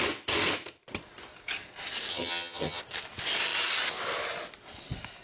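Cordless drill driving a wood screw into a plywood stick, running hard for about a second, then a second short burst as the screw is run home. After that come softer clicks and rubbing as the drill is set down and the wood pieces are handled.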